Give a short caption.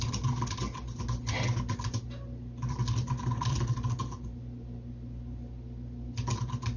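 Typing on a computer keyboard in quick runs of keystrokes, broken by short pauses.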